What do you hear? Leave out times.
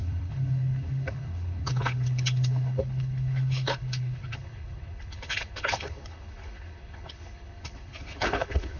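Scattered light clicks, taps and rustles as a hardcover journal and paper are handled and opened on a pressing mat.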